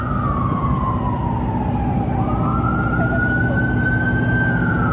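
Emergency vehicle siren wailing slowly: its pitch falls for about two seconds, climbs back up and holds, then starts to fall again near the end, over steady background noise.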